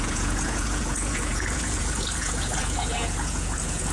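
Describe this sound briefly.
A boat engine idling as a faint, steady low hum, with faint water trickling and splashing over it.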